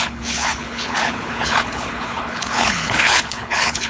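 A St. Bernard panting heavily with its mouth open, about two breaths a second, with some scraping and rubbing.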